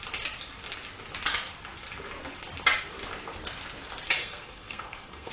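Small pheasant eggs frying in fat in little blini pans: a steady sizzle with quick crackles. Over it, a few sharper clicks and scrapes of a spatula working chopped duck livers out of a stainless steel bowl, the loudest about two and a half seconds in.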